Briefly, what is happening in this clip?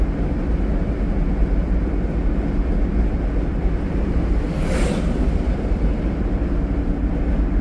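A 1971 Dodge Challenger convertible cruising, heard from inside the car: steady engine and road rumble.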